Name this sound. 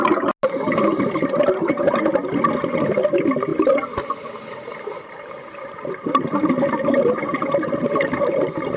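bubbles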